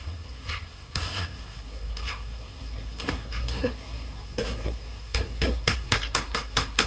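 Scattered clinks and knocks of hard objects, then a quick run of about ten sharp knocks, some five a second, in the last two seconds.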